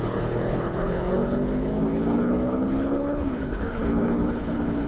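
Aprilia Tuono V4 Factory's 1100 cc V4 engine pulling hard under acceleration, its pitch rising steadily for about three and a half seconds, then dropping sharply and running on at a lower, steadier pitch.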